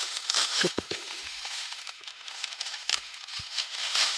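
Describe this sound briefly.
Rustling and crinkling of dry leaves and forest undergrowth in uneven bursts, as someone moves and works through the brush, with a few sharp snaps.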